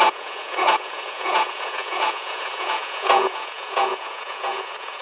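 Defiant spirit box sweeping through radio frequencies and playing through a speaker. A constant hiss of static is broken by short choppy bursts of broadcast sound, one every second or less, which the investigators read as spirit words such as "connect" and "hope".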